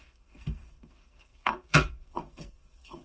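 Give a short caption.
Cloth rubbing over a rubber toy-truck tyre.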